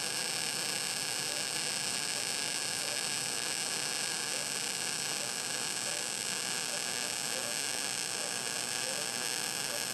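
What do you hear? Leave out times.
MIG (gas metal arc) welding arc, solid wire under 75% argon / 25% CO2 shielding gas in short-circuit transfer, crackling steadily and without a break as a fillet weld is run along a T joint.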